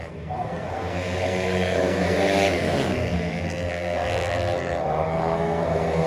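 Racing automatic-scooter engines running hard at high revs. About two and a half seconds in, the engine pitch drops sharply, then climbs again as the throttle opens.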